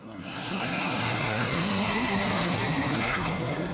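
Jet aircraft flying past: a loud, steady roar that fades in quickly, with a high whine slowly falling in pitch.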